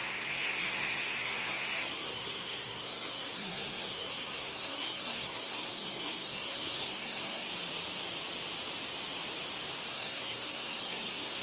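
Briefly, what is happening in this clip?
Water pouring over a low concrete weir and churning at its foot: a steady, loud rush.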